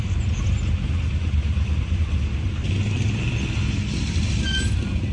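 Vintage cars rolling slowly past with a low, steady engine rumble.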